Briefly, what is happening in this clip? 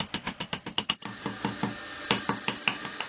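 Small hand carving chisel cutting into wood.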